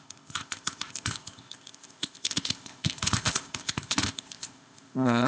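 Computer keyboard keys being typed in quick, irregular runs of clicks. A short low hum, rising slightly in pitch, comes about five seconds in.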